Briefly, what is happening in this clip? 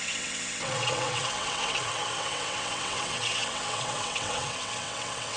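Electric toothbrush with a round oscillating head buzzing steadily as it scrubs textured laptop case plastic.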